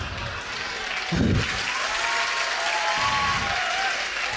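Live audience applauding after a comedy punchline, with one loud burst about one and a half seconds in and a voice calling out over the clapping.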